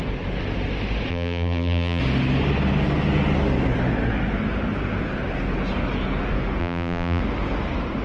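Wind rumbling on a handheld microphone over street traffic noise, with a vehicle engine swelling and fading about two to four seconds in.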